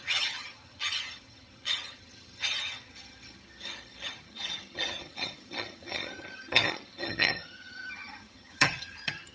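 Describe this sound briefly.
Metal meat-grinder parts being taken apart and scraped clean: irregular clinks, knocks and scrapes of metal on metal and against a metal tray, with a few sharp clanks.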